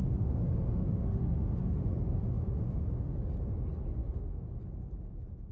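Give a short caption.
Cabin noise of an Airbus airliner rolling out on the runway after touchdown: a steady low rumble from the engines and landing gear on the runway surface.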